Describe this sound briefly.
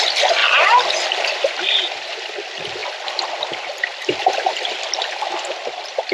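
Freshwater spring trickling down over rocks: a steady run of water with many small splashes and drips.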